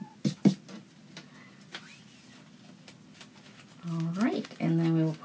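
A few light taps and clicks as a plastic silk screen stencil is handled and laid onto a board, the loudest about half a second in, then a woman speaking from about four seconds in.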